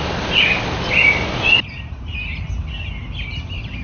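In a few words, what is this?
bird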